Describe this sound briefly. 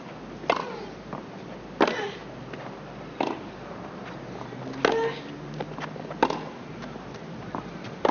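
Tennis rally on a hardcourt.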